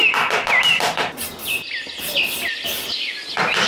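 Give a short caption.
Small metal hand trowel scraping and smoothing sand in quick strokes, with birds chirping in short repeated calls.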